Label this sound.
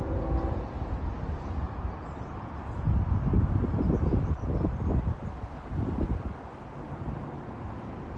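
wind, train horn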